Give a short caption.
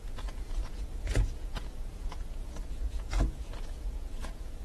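Trading cards handled by hand: flipped through in a stack and dropped onto piles on a table, giving irregular light clicks and taps with a few soft thumps.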